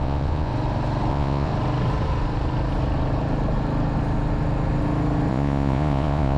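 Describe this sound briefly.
A Royal Enfield Hunter 350's 349 cc single-cylinder J-series engine running steadily at road speed, heard from on the bike. Its note shifts a little as the rider works along the curves.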